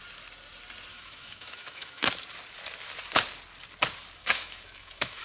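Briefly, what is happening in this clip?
About ten sharp chopping strikes at irregular spacing.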